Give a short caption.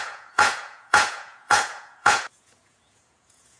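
Wooden club hammering the top of an upright log, knocking it into place in a log wall.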